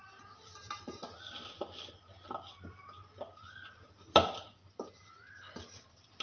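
Stainless-steel bowl clinking and knocking as soft, oiled maida dough is worked and lifted in it by hand, in irregular taps with one louder clank just under four and a half seconds in.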